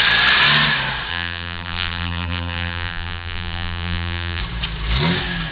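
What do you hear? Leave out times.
BMW 520's engine revved by someone else at the throttle.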